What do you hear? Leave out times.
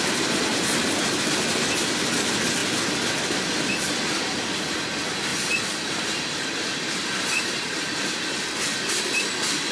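Freight train of tank cars, steel coil cars and covered hoppers rolling past.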